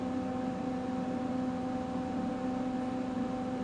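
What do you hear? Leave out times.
Steady electrical hum made of a few pure tones.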